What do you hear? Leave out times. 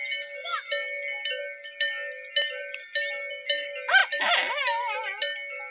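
Many goat bells clanking and ringing continuously as a grazing goat herd moves.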